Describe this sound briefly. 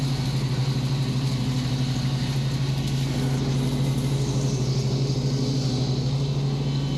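Stand-on zero-turn lawn mower's engine running steadily as the mower drives across the lawn cutting grass, a constant low drone with no change in speed.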